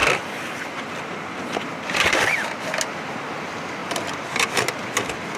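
Metal folding camp table being handled and set up, clattering and clicking, over a steady hiss. A louder rattle comes about two seconds in, and a run of small clicks near the end.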